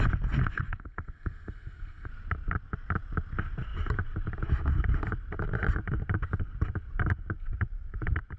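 Footsteps crunching through snow in an uneven run of a few steps a second, with wind buffeting the microphone.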